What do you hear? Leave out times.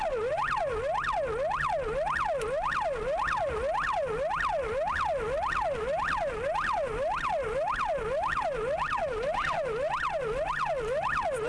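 Police car siren wailing fast.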